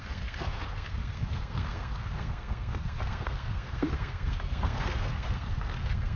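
Wind buffeting the microphone in a steady low rumble, over sea water sloshing and splashing against a rocky shore.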